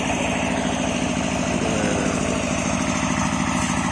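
An engine idling steadily, with an even, rapid chugging beat and no change in speed.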